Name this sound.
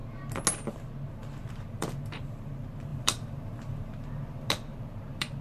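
wire handling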